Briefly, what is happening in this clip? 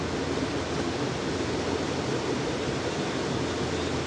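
Rail motor trolley running along the track inside a rail tunnel: a steady, even running noise that does not let up.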